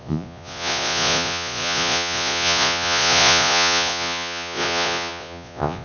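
Thin plastic carrier bag crinkling and rustling for several seconds as a takeaway food container is pulled out of it, then two light knocks on the desk near the end.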